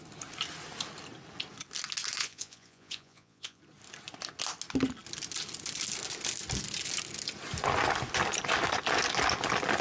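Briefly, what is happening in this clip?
Crinkling and rustling of plastic cosmetic packaging, handled close to the microphone, with many small sharp clicks.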